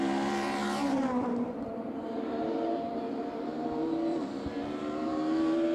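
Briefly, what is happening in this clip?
Two touring race cars accelerating hard uphill one after the other, engines revving high and dropping back at each upshift.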